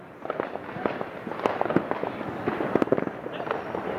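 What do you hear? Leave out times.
Firecrackers and fireworks going off all around at once: a continuous crackle of rapid small pops that swells and fades.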